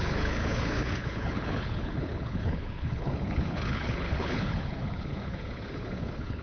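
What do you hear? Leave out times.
Motorcycle engine running while the bike rides slowly at low speed.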